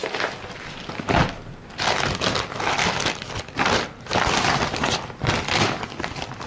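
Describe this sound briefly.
A plastic mailing bag crinkling and rustling in irregular bursts as it is handled and flattened, with a couple of sharper snaps that stand out as the loudest moments.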